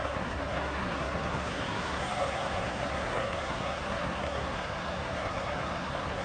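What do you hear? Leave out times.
Caterpillar C12 inline-six diesel engine of a 2000 Peterbilt 377 semi truck running steadily.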